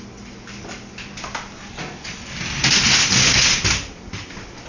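Dogs' claws clicking and skittering on a hard floor as a German shepherd and a corgi play-fight. A louder flurry of scrabbling and scuffling comes about three seconds in and lasts about a second.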